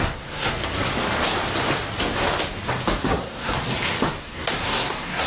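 Packaging being handled and opened to unpack acrylic mould halves: an irregular run of short crackling, rustling and scraping noises.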